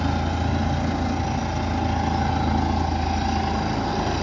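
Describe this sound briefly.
IHC 1055 tractor's diesel engine running steadily while mulching grass. A steady whine sits over the deep engine drone throughout.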